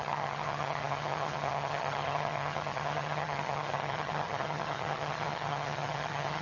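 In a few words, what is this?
motorcycle engine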